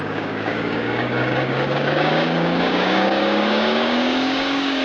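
Pro Stock pulling tractor's turbocharged diesel engine running hard down the track, its pitch climbing steadily for about four and a half seconds, then dipping slightly near the end.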